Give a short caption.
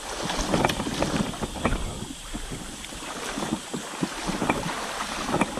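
Kayak being paddled: irregular paddle splashes and knocks, with wind rumbling on the microphone.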